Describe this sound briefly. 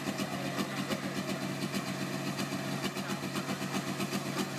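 Valtra pulling tractor's diesel engine idling steadily with an even rumble.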